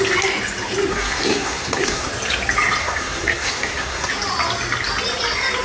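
Water dripping and splashing irregularly, in a small tiled room.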